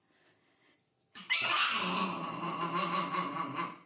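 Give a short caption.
Puppy growling and snarling over a bone in two bouts.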